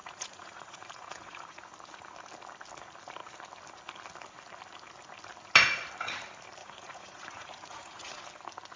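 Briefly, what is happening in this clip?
Curry gravy bubbling at the boil in a pan, a steady soft bubbling and crackling.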